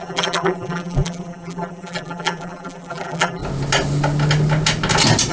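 Screwdriver working a screw out of a steel PC case's drive bay: irregular small metallic clicks and ticks.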